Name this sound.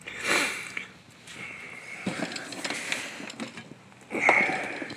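breathing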